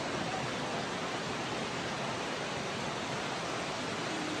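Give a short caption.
Steady rushing of flowing water, the stream that runs through the cave, with no let-up.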